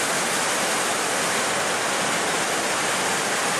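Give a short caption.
Water spilling over a dam's spillway and churning into the pool below: a loud, steady rush.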